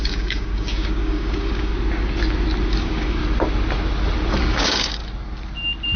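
Rear liftgate of a Mitsubishi Outlander SE being shut, closing with one loud thump nearly five seconds in over a steady low hum. Four short high beeps follow near the end.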